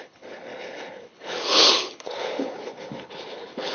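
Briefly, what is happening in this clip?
A 1937 Scott 600 two-stroke twin is being kicked over again and again without starting.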